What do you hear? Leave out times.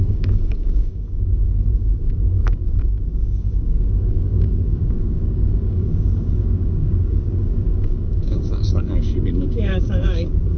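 Steady low rumble of a car driving slowly, heard from inside the cabin: engine and tyre noise on the road. There are a few faint knocks along the way.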